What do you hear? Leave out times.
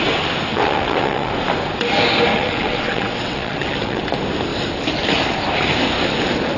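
Ice hockey play close to the goal: skates scraping and carving the ice, with several sharp clacks of sticks and puck, and players' indistinct shouts.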